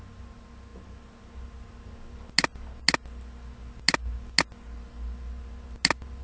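Computer mouse clicks: five sharp clicks, two pairs about half a second apart and then a single one, over a faint steady low hum.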